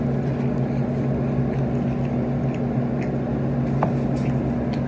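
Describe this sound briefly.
A person chewing and biting chicken nuggets, with scattered small mouth clicks, over a steady low hum.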